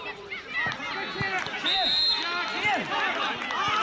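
Overlapping shouts of players and spectators, with a short, steady, high whistle blast from the referee's whistle about two seconds in.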